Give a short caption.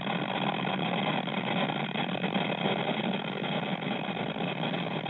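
Steady road and engine noise inside a car moving at highway speed: an even, unchanging rush with a faint steady whine over it.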